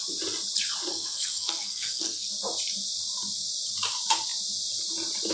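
Close-up crunching and wet chewing of a frozen green ice ball, with a few sharp cracks as the ice breaks.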